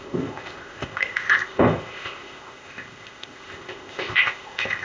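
Hen's eggs being handled: a few light clicks and taps of eggshell, the loudest nearly two seconds in, then a couple more near the end.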